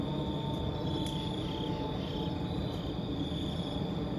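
Crickets chirping in a steady high trill over the low rumble of a jet aircraft overhead, with a faint engine whine slowly falling in pitch.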